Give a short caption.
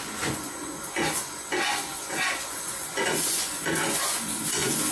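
Spatula scraping and tapping against a frying pan as a pancake cooks, irregular light clicks and scrapes over a faint sizzle.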